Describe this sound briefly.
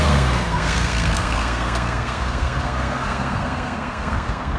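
A motor vehicle drives past.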